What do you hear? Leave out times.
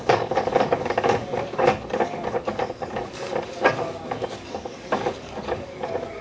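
Hand screwdriver driving a screw through a metal wall-mount bracket into the back of an LED TV, making a run of irregular clicks and scrapes.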